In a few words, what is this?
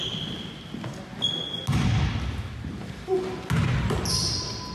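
basketball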